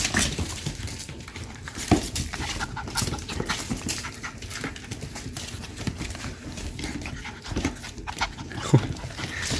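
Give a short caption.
Eight-week-old F1B mini goldendoodle puppies playing: small dog sounds mixed with many scattered clicks and scuffs as they tussle over plush toys on a hardwood floor.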